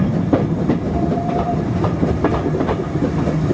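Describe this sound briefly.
Moving train heard from an open carriage window: the steady rumble of the coaches with a continuous clatter of wheels over the rail joints.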